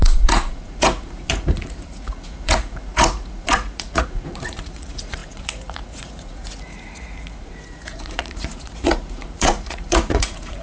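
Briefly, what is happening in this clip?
Thick, glossy slime being poked, pressed and stretched by fingers.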